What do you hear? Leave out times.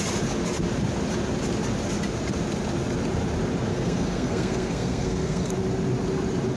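Car driving slowly along a dirt track, heard from inside the cabin. The engine runs with a steady note and the tyres crunch over the track.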